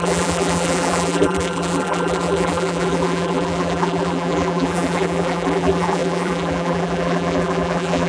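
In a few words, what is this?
passenger train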